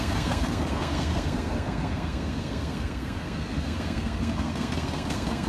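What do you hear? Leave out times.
Freight train of covered hoppers and tank cars rolling past with a steady rumble.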